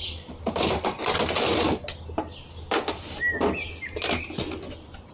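Crinkling and crackling of a clear plastic blister tray and cardboard toy box being handled and opened, densest about one to two seconds in, with a few sharp clicks later.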